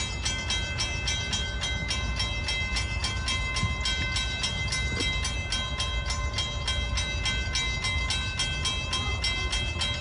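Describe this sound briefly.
Edison No. 1 4-4-0 steam train running on the track: a steady low rumble with fast, faint ticking and several steady high ringing tones over it.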